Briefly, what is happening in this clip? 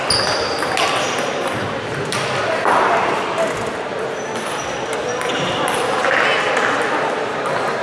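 Table tennis hall ambience: scattered sharp clicks of balls being hit and bouncing on tables nearby, with voices talking in the background and occasional short high squeaks.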